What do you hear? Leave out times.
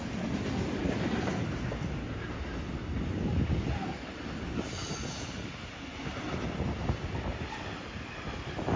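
Long intermodal freight train of trailers and containers on pocket wagons rolling past: a steady rumble of wheels on rail with clicking over the joints.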